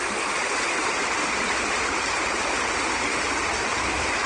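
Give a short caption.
Shallow stream running over stones and small riffles, a steady babble of water.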